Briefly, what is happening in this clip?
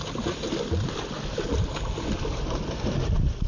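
Wind buffeting the microphone over waves washing against rocks, with a hooked kingfish thrashing and splashing at the surface again and again.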